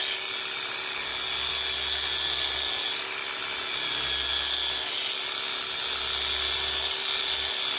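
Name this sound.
rug shaver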